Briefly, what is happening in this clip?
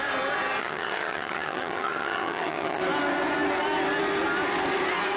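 Several Mod Lite dirt-track race cars' engines running at racing speed, the pitch of the pack rising and falling as the cars accelerate and lift.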